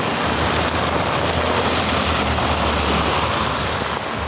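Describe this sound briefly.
Cars driving past on a slushy, snow-covered road: tyres hissing through wet slush over a low engine hum, the noise swelling and fading as each car passes.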